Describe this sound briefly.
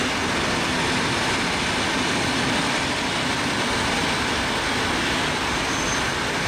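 Victorian Railways Y-class steam locomotive Y112 passing slowly.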